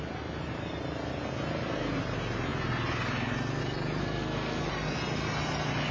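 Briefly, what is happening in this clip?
Street traffic: motor vehicles passing close by.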